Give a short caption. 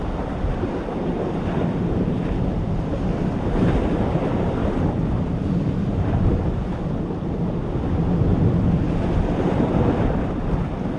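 Sea surf washing and breaking against a rocky shoreline, with wind buffeting the microphone.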